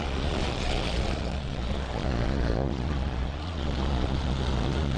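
Strong wind buffeting the microphone in a steady low rumble, with choppy harbour water washing beneath it.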